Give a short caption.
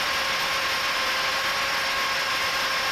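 Four brushless motors and three-inch propellers of an FPV miniquad (HGLRC 1104 7500kv motors, Gemfan 3018 props) whining steadily at an even throttle, picked up by the onboard camera's microphone.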